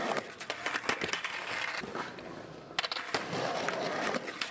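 Skateboard wheels rolling over rough concrete, a continuous grinding rumble scattered with sharp clacks and knocks from the board.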